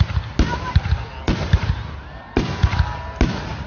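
Aerial fireworks shells bursting overhead in a rapid, irregular string of loud bangs, several a second at times.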